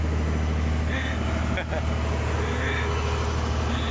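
Fishing boat's engine running steadily while under way, a constant low drone. A short knock sounds about two seconds in.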